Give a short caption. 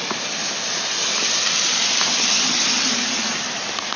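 Heavy thunderstorm rain pouring with a dense steady hiss that swells and eases several times. Short low rumbles and a few sharp ticks break in now and then.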